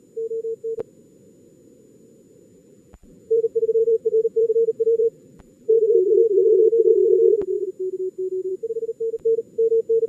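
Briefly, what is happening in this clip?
Software-simulated Morse code (CW) contest traffic: fast keyed tones at around 40 words per minute on several pitches, from low to mid, sometimes two signals at once from the two radios. The tones sit over a steady hiss of filtered receiver noise.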